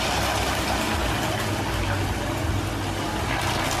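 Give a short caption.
Fresh coconut water poured slowly into hot caramelised sugar in a wok, the caramel hissing and boiling up violently.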